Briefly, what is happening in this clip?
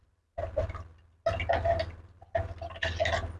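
Coconut-milk broth simmering in a wok of tempeh gembus and vegetables, bubbling and popping in irregular bursts.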